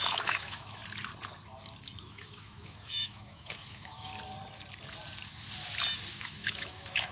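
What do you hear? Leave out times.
Hands groping and scooping through shallow muddy water in a rice-field hollow: irregular sloshing, trickling and small splashes.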